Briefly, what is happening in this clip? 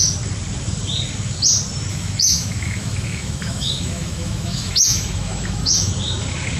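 Bird chirping.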